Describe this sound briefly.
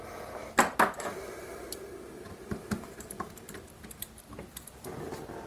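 Small metal clicks and ticks as 4-40 machine screws are fitted through an aluminium plate and turned in with a small precision screwdriver.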